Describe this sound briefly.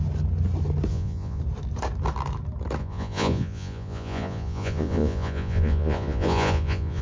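Cardboard face-mask box being torn open by hand: paper tearing and crinkling.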